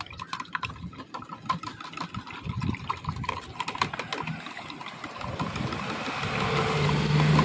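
Drink-making at a coffee bar: scattered clinks of glassware and utensils, then a liquid rushing or bubbling noise that builds for about three seconds and stops suddenly, with a low steady hum under it near the end.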